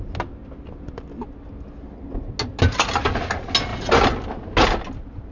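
Dishwasher wire racks and their load being handled: a run of rattles, clicks and knocks, loudest in a few clatters about halfway through.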